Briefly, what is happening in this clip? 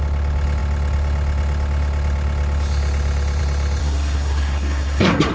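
Takeuchi TL130 compact track loader's diesel engine running loudly and steadily as the loader's grapple lifts and carries a pine cant onto the sawmill.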